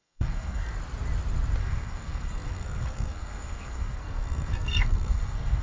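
Outdoor bush ambience beginning about half a second in: a steady high hiss over a low rumble, with a few short, faint bird calls about five seconds in.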